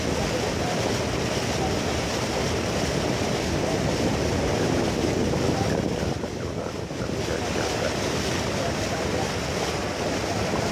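Speedboat under way on a river: a steady rush of water along the hull and the engine running, with wind buffeting the microphone, easing briefly a little past halfway.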